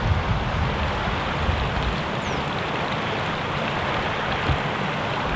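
Wind buffeting the microphone in uneven low rumbles over a steady hiss.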